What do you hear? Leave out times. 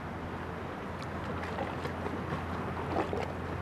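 Low steady drone of an inland motor cargo barge's 800 hp Caterpillar diesel as the ship approaches under way, over the steady rushing of its bow wave. A few short sharp noises stand out now and then.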